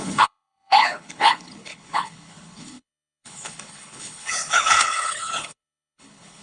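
A rooster crows once, a pitched call of a little over a second, about four and a half seconds in. Earlier come a few short, sharp calls, and the sound drops out briefly between short clips.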